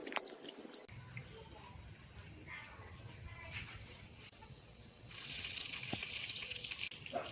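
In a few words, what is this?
insect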